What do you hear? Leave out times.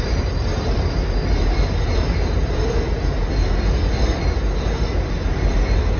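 Loud, steady rumble of a passing train.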